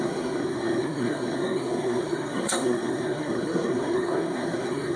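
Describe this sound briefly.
A steady low hum over faint hiss.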